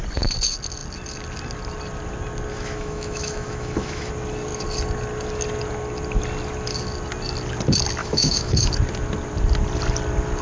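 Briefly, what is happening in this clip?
Hobie Outback fishing kayak under way on calm water: a steady low rumble of hull and water.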